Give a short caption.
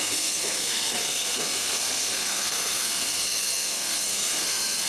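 EPS foam CNC shape-cutting machine running as its wire cuts a block.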